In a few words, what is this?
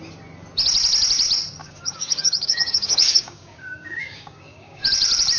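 songbird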